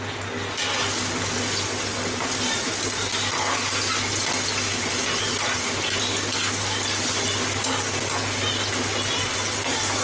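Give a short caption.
Chopped onions sizzling as they fry in ghee in a nonstick pan.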